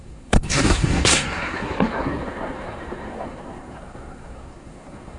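A single shot from a Remington 700 VLS bolt-action rifle in .308 Winchester about half a second in. A second loud crack follows under a second later and a smaller sharp click about two seconds in, and the sound then dies away over the next second.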